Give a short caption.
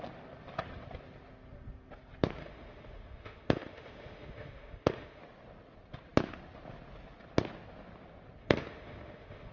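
Fireworks display.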